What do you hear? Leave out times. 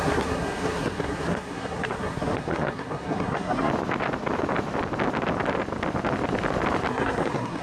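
An open-sided amphibious duck boat driving on a road: its engine and the road noise run steadily under wind buffeting the microphone in irregular gusts.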